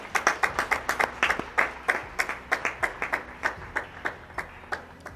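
Hands clapping in a short, sparse round of applause, about five or six distinct claps a second, fading out near the end.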